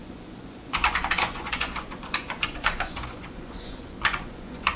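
Typing on a computer keyboard: a run of quick, irregular key clicks that starts about a second in.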